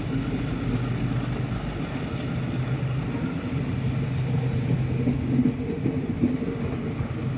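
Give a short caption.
Loaded ore wagons of a freight train rolling past, their wheels rumbling and clattering on the rails over a steady low drone.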